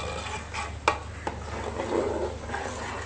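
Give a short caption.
A steel ladle stirring thin gram-flour and yogurt kadhi batter in an aluminium pot, with scattered sharp clinks of the ladle against the pot, over a steady low hum.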